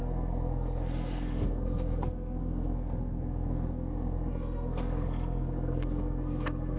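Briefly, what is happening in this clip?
Mercedes-AMG C43's twin-turbo V6 idling steadily through its performance exhaust.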